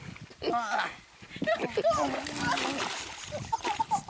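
Splashing and sloshing in shallow muddy water as two people wrestle and tumble into it, mixed with their wordless cries and yelps.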